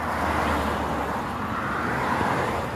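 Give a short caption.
Wind and road noise while riding a bicycle along a street.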